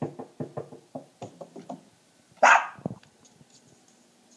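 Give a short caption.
A small long-haired puppy barking loudly, about ten sharp single barks spread out with pauses, deliberately provoked. Between the barks come low, rapid pulsing sounds.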